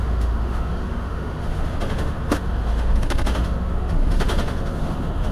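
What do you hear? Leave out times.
Heuliez GX 327 city bus idling while stationary, its engine giving a loud, steady low drone.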